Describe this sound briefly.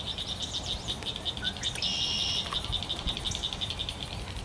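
A continuous high, fast-pulsing animal trill.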